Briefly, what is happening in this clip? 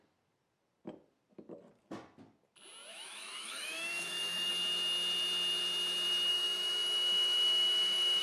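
Ridgid cordless drill boring through an aluminum boat gunwale.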